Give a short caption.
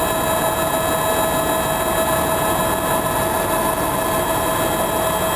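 Tour helicopter in steady flight, heard inside the cabin: a constant engine and rotor drone with a steady whine over a low rumble.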